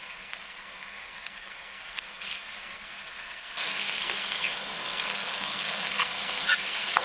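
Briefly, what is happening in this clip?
Raw prawns and squid sizzling in hot oil in a frying pan with fried shiitake mushroom slices, stirred with a spatula.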